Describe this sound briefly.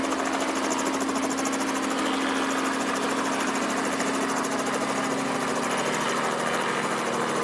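Robinson R44 Raven I helicopter climbing away at maximum power in a max-performance takeoff: the steady beat of the rotor and the drone of its piston engine, with a steady hum.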